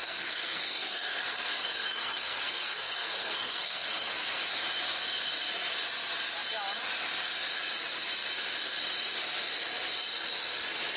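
Hand-held angle grinder in a dust shroud grinding epoxy coating off a concrete floor at the wall edge, running steadily with a high whine over the grinding noise.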